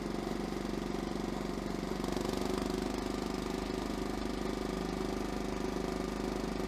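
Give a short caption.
Pasquali 945/601 mini tractor's diesel engine running steadily under load at full speed in third gear.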